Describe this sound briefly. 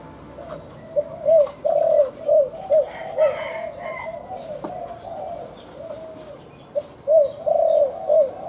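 Caged decoy spotted dove cooing in quick runs of short, low notes, almost without pause. Faint chirps of small birds are heard above it.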